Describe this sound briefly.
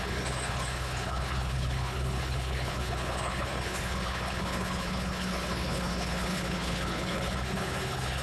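Small crawler bulldozer's diesel engine running steadily as it pushes soil.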